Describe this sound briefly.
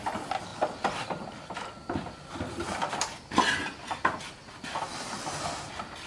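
Old motorcycles being pushed by hand over wet concrete: a hiss of tyres rolling, with the loose frames and bodywork rattling and scattered knocks.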